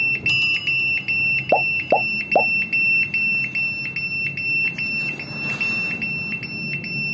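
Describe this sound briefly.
Arduino rain alarm's small 5 V buzzer beeping in a high tone in quick pulses, sounding a rain alert after water is sprayed onto the rain sensor. Two runs of three sharp squirts from a hand spray bottle fall among the beeps.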